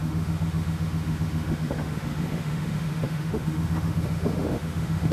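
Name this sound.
steering rack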